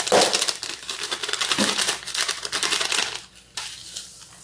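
Plastic sachet of dried oregano crinkling and rustling as it is handled and shaken out over a bowl, with a sharp tap about a third of a second in. The crackling is dense for about three seconds, then thins out and goes quieter.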